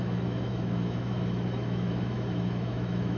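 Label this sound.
hum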